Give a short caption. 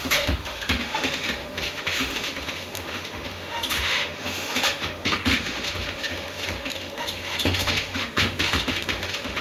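A Shiba Inu's paws and claws pattering irregularly on a moving treadmill belt, over the steady hum of the electric treadmill's motor.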